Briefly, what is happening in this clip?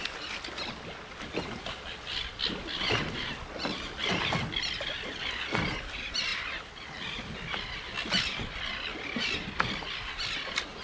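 Wind buffeting the microphone over water noise on a small fishing boat, in irregular gusts and splashes with no steady tone.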